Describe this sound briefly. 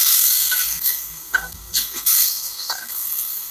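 Shrimp sizzling in hot oil on a flat stovetop pan.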